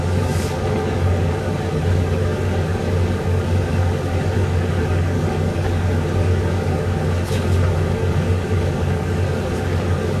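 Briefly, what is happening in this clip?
Steady low mechanical hum of a kitchen appliance's motor running.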